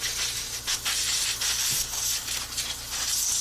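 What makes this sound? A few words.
air blow gun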